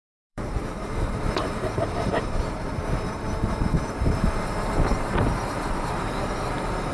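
After a brief dead silence, a Toyota pickup drives over a rough dirt track. Steady road and cab rumble with several sharp knocks and rattles from the bumps, the loudest about half a second in.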